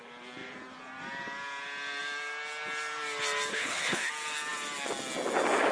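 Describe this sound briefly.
Engine and 19x8 propeller of a radio-controlled Extra 330LT aerobatic model in flight.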